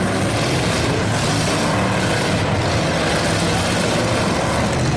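Engines of a pack of dirt-track stock cars racing together, loud and steady, many engines blended into one continuous noise with no single car standing out.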